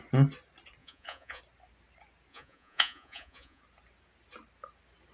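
A short low hum of a voice right at the start, then sparse, irregular soft clicks and ticks close to the microphone, the sharpest one about three seconds in.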